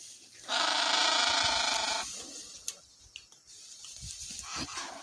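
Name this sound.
animal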